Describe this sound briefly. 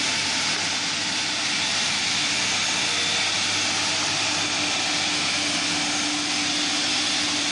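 Corded electric walk-behind floor scrubber running steadily as it scrubs wet concrete: a loud, even motor rush with a steady low hum.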